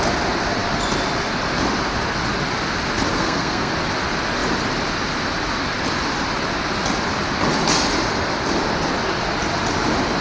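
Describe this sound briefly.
Steady rushing noise of an indoor tennis hall, with a few faint knocks of a tennis ball being struck during a rally.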